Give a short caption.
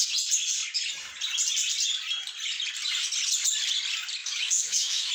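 A flock of budgerigars chattering and warbling continuously, a dense high twittering that dips briefly a couple of times.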